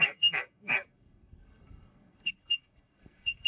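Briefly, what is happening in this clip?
Duck quacking.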